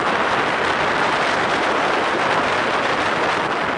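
Steady loud rush of wind buffeting the microphone, with no other distinct sound standing out.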